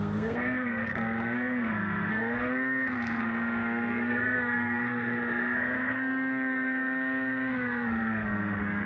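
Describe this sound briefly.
Polaris RMK Khaos snowmobile's two-stroke engine running hard through deep powder.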